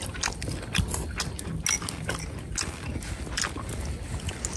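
Someone chewing charred grilled pork sausage close to the microphone: irregular crisp crunches and mouth clicks, about a dozen over a few seconds.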